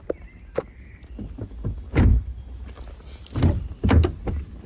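Audi A4 Avant car door shut with a solid thud about two seconds in. A second or so later the front door handle is pulled and the door unlatches and swings open with two clunks.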